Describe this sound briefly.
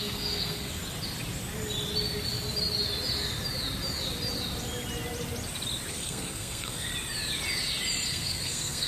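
Outdoor ambience by a rural stream. A bird repeats quick runs of high, downward-sliding notes.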